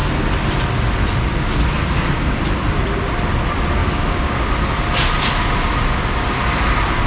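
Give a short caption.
Steady low rumble of city street traffic.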